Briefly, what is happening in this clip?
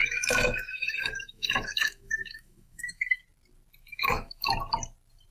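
Water poured from a foam cup into a tall glass graduated cylinder.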